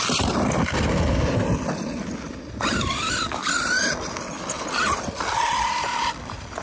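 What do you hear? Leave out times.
Arrma Kraton 6S RC truck's brushless motor and drivetrain whining at full throttle, the pitch climbing and dropping in several bursts as the throttle is pulsed, over tyre noise on gravel and dirt.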